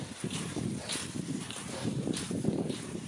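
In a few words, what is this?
skis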